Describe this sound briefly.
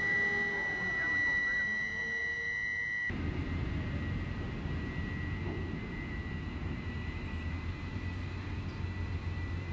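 Tandem ship-to-shore container crane at work, heard from the operator's cab: a steady high electric whine over a low hum and rumble.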